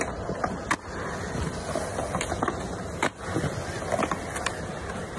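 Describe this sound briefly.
Skateboard wheels rolling over a concrete skatepark surface, a steady rumbling hiss broken by a series of sharp clicks at irregular intervals.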